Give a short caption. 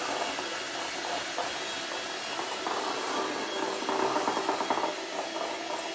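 Electric hand mixer running steadily, its twin beaters whipping egg whites into stiff foam in a glass bowl. The noise gets louder in several short stretches.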